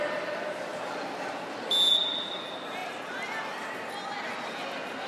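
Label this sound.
whistle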